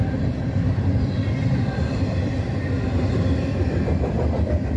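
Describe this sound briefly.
CN double-stack container freight train passing close by: a loud, steady rumble of the cars' steel wheels running over the rails, with no break.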